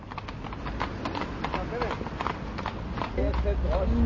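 Hooves of carriage horses clip-clopping at a walk on a wet street: a run of irregular clicks through the whole stretch, with faint voices here and there.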